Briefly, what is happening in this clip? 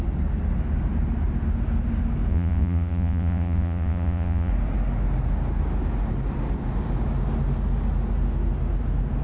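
A ferry's engines drone with a steady low hum, felt on the open deck.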